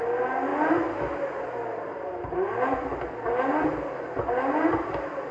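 Nissan Skyline GT-R BNR32's RB26DETT twin-turbo straight-six heard at the tailpipe through a SACLAM muffler, Fujitsubo equal-length front pipe and SARD catalyser, revved in quick throttle blips about one a second, each rising and dropping back, easing toward idle near the end.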